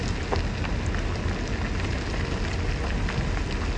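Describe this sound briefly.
Steady low rumble and hiss of a vehicle on a gravel road, with scattered light crackles.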